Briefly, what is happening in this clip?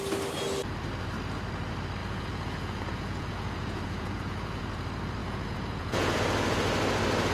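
Workshop machinery with a steady hum and a few sharp clicks.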